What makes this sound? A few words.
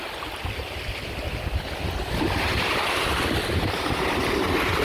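ocean waves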